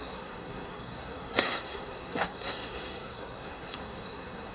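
A fire striker scraped a few times to throw sparks onto King Alfred's cake fungus, short sharp scrapes with the loudest about one and a half seconds in; the fungus is not catching.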